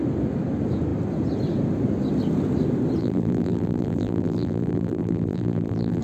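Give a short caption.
Flock of feral pigeons feeding, with a steady low murmur of cooing and many short high chirps scattered throughout.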